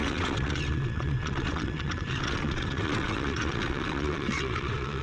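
Traxxas TRX-4 1/10-scale RC crawler clawing its way out of a V between rocks: tyres scrabbling and the chassis scraping on stone, with a run of small clicks and knocks.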